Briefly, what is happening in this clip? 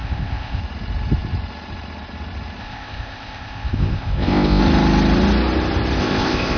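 Gasoline engine of a Norwood HD38 portable bandsaw mill idling.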